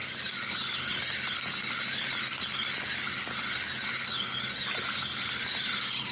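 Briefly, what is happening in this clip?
Steady outdoor chorus of calling animals at the pond edge, a wavering, pulsing band of calls running without pause, with a few faint ticks.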